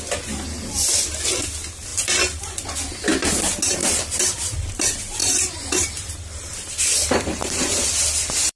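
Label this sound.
spatula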